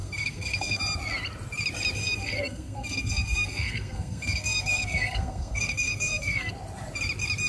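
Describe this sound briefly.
High-pitched animal calls.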